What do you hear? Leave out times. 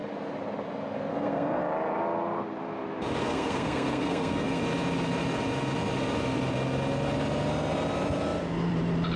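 Ferrari 512TR flat-twelve and Lamborghini Countach 25th Anniversary V12 engines at full throttle in a rolling race.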